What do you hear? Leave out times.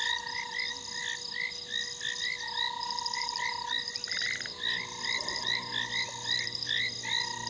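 Chorus of frogs calling: many short chirps overlapping.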